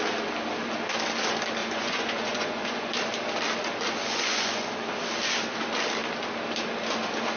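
A foil-lined bag of panko breadcrumbs being handled and poured out, crinkling and rustling in short crackly bursts, over a steady hum.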